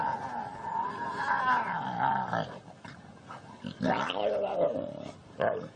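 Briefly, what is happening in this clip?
Growling and snarling from a dog and tiger cubs wrestling, in several bouts.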